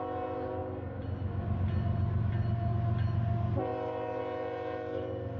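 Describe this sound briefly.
Norfolk Southern intermodal freight, led by the Monongahela heritage diesel locomotive, approaching and passing with its diesel engines rumbling. The locomotive's air horn sounds a series of blasts, a first one ending just as the sound begins.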